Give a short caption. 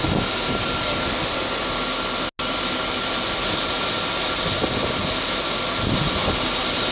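Steady noise of running waste-processing machinery, with a faint steady whine and a few short low thumps.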